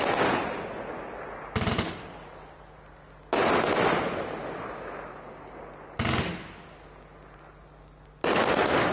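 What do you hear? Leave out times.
A 40-shot fanned firework cake with 30 mm tubes firing.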